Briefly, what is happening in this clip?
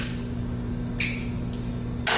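Chalk on a chalkboard.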